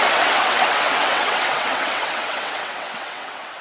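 A steady, even rushing noise like running water or sea, with no tones or beats, fading out gradually to almost nothing.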